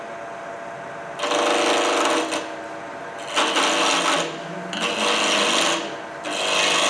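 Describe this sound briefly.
Wood lathe running with the wooden blank spinning.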